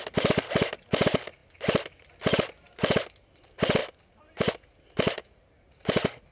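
G36C electric airsoft rifle with a suppressor firing about a dozen short bursts, each a quick rattle of a few shots, roughly one burst every half second to second.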